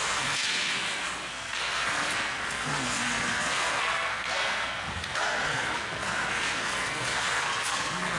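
Hockey skates scraping and swishing on rink ice, a steady hiss that swells every second or two, with faint distant voices.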